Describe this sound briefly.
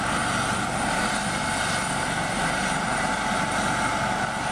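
Eurocopter MH-65 Dolphin helicopter hovering low, its twin Turbomeca Arriel turboshaft engines and rotors running in a steady whine and rotor noise.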